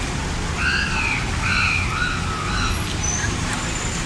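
Steady low rumble of traffic and street noise, with a bird giving four short, wavy calls between about one and three seconds in, followed by a couple of faint high chirps.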